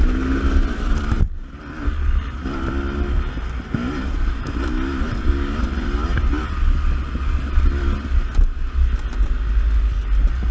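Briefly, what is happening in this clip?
Beta 300RR two-stroke enduro motorcycle ridden on a trail, its engine pitch rising and falling as the throttle is worked, over a heavy low rumble.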